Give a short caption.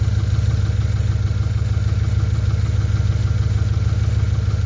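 Truck engine idling steadily, heard close up at the open hood by the accessory belt and power steering pump.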